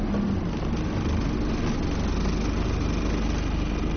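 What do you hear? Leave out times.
Dennis Dart SLF single-deck bus's diesel engine, heard from inside the saloon while under way, with steady road and tyre noise. The engine note eases down early on.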